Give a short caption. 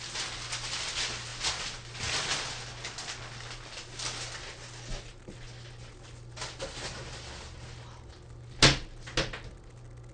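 Kitchen handling noises: a handful of sharp knocks and thuds from cupboards and items on the counter, three of them louder, spread through, over a steady low hum.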